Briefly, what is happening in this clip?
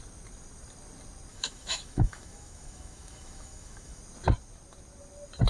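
Wooden poles rammed down by hand into forest soil.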